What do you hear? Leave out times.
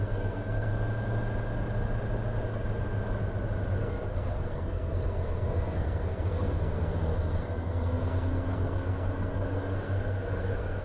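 Kawasaki ZX-10R's inline-four engine running steadily while riding at town speed, its note rising and falling gently with small throttle changes.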